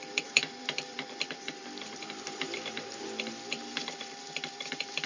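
Wooden spatula tapping and scraping against a nonstick frying pan while stirring scrambled eggs, in irregular light clicks several times a second over a faint steady tone.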